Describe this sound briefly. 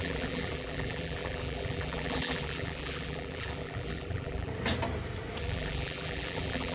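Kitchen clatter: irregular short knocks and clinks of cookware and utensils being handled.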